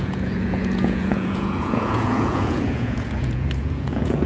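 Street traffic: a steady low engine hum, with a car passing by about one and a half to two and a half seconds in.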